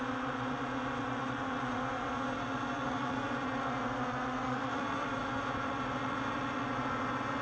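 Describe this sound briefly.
Steady buzzing hum of a quadcopter drone's motors and propellers in hover and slow flight, holding an even pitch.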